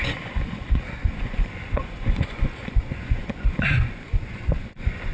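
Running footfalls on a trail, a dull thud about three times a second, with a few sharper clicks among them.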